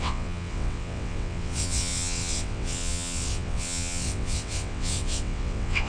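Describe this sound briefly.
Aerosol can of Cramer Tuf-Skin quick-drying tape adherent spraying onto the sole of a foot before taping.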